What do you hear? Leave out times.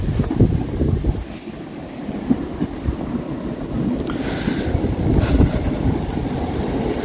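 A Class 153 single-car diesel railcar arriving at a station platform, with its Cummins underfloor diesel engine and its wheels on the rails growing steadily louder as it approaches and draws alongside.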